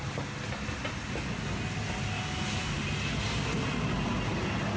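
Steady low background rumble that slowly grows louder, with a few faint clicks in the first second and a half.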